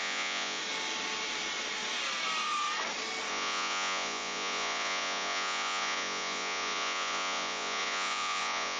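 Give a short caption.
The small motor of a battery-operated moving coin bank whirring, its pitch wavering up and down over and over.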